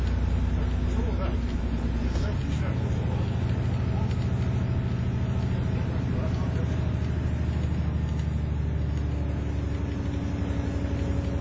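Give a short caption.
Alexander Dennis Enviro400 MMC double-decker bus heard from inside the passenger saloon, its diesel engine and drivetrain running steadily under way.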